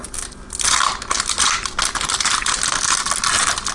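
Foil wrapper of a hockey card pack crinkling and tearing as it is opened, with a sharper rip about a second in.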